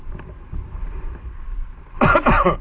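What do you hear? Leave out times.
Motorcycle under way, with a steady low rumble of engine and wind and scattered light clicks.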